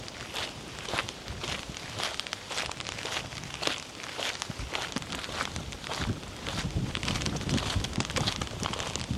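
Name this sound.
footsteps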